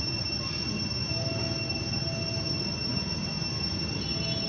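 Steady high-pitched insect drone holding two constant tones, over a low, even rumbling background noise.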